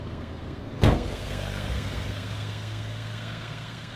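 A vehicle door slams shut about a second in, then the fire brigade ambulance van's engine runs steadily as the van pulls away.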